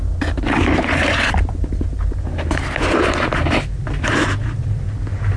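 Steady low hum of boiler-room machinery, with two bouts of crunching and scraping about half a second in and around two and a half seconds in, and a shorter one soon after.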